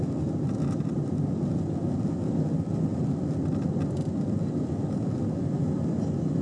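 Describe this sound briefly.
Cabin noise of an Airbus A320-232 taxiing, heard from inside at a window seat over the wing: a steady low rumble from its two IAE V2500 turbofans at low thrust, with a faint whine.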